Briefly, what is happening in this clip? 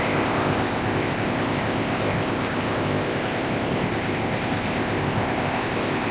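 Mountain stream rushing over boulders and stones, a steady, even rush of water.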